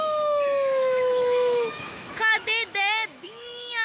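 A child's long, high-pitched playful scream, held for about three seconds and slowly falling in pitch. It is followed by a run of short squeals near the end.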